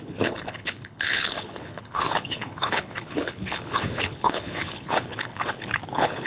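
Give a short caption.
Close-miked chewing of a mouthful of rice, dal and masala baingan.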